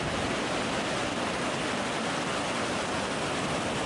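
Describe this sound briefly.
Sea surf breaking on a sandy beach: a steady, dense rush of waves.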